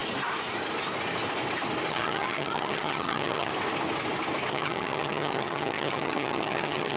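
Mine-train roller coaster climbing a chain lift hill: a steady rattling rumble from the lift chain and the train running on the track.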